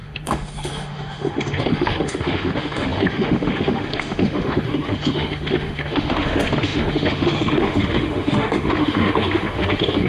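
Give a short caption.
Diesel pouring from a push-button 5-gallon jerry can into a compact tractor's nearly empty fuel tank. Some clicks and knocks come first as the spout is fitted to the filler neck.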